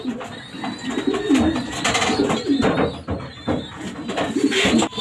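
Racing pigeons cooing in their wire loft cages, with a few sharp clicks.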